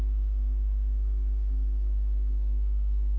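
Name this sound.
computer keyboard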